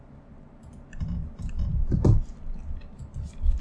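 Computer keyboard and mouse clicks as a query is edited, a few irregular clicks and light knocks starting about a second in.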